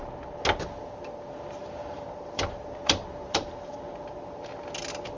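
A handful of sharp, irregular metal clicks as a wrench is worked on a brake caliper bolt, over a steady background hum.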